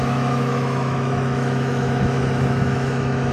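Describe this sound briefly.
Steady machine drone of running equipment, a stack of constant hum tones with noise over them.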